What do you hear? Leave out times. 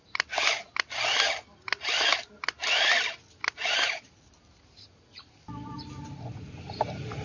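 Toy excavator's bucket scraping and crunching through dry gravel and dirt in about ten short strokes.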